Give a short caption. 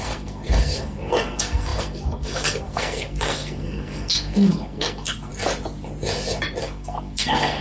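Close-up eating sounds: a person chewing papaya salad with chicken feet.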